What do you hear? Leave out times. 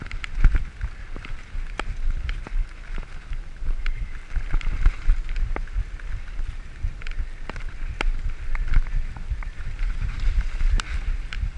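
Mountain bike ridden fast over a gravel forest track: a constant low rumble of the tyres rolling on the loose surface, with frequent sharp rattles and clicks as the bike jolts over stones.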